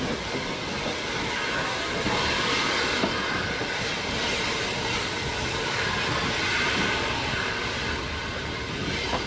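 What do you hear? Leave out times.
Hunslet 0-6-0 saddle-tank steam locomotive running at low speed on jointed track: a steady rumble and hiss of the train under way, with occasional sharp clicks from wheels passing over rail joints.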